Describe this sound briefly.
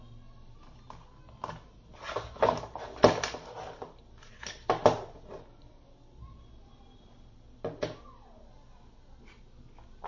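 Handling noises of a small RC battery charger and its cardboard box being picked up, turned over and set down on a tabletop: scattered taps and knocks with short bursts of rustling.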